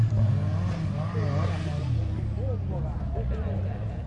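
Off-road 4x4 engine running hard through a dirt course, its low note rising and falling as the driver works the throttle.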